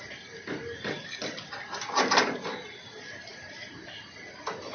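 Light knocks and clicks of aluminium solar-panel mounting parts being handled against the panel frame, with one louder scrape about two seconds in.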